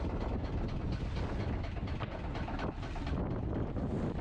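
Small fishing boat's engine running under a loud, unbroken rumble, with a rapid clatter from the gill net being hauled in over the gunwale. Wind buffets the microphone.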